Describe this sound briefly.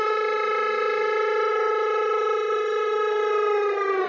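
Mixed voices and chatter over a PA.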